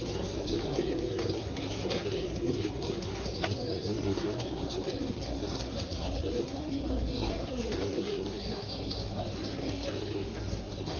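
A flock of domestic pigeons cooing steadily together, with now and then a flap of wings and a few short high chirps from small birds.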